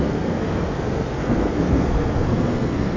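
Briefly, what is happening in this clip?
Thunderstorm ambience.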